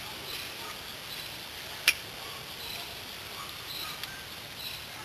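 A single sharp metal click about two seconds in, with a fainter one near the end, as the cam sprocket and timing chain of a small single-cylinder four-stroke quad engine are worked by hand. Faint high chirping runs underneath.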